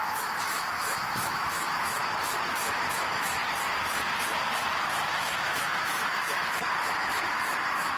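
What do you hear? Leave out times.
Insects chirping steadily in a rapid, even pulse, with three sharp taps of a knife on a wooden cutting board as a carrot is sliced.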